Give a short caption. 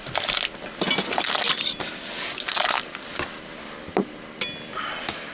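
Irregular clinks, knocks and scrapes of cookware and utensils being handled, with short rustling patches between the sharp strikes.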